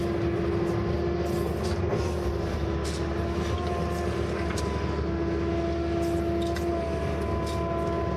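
Case CX160 hydraulic excavator's diesel engine and hydraulics running steadily, heard from inside the cab, with a steady whine and a few light clicks as the machine swings and digs.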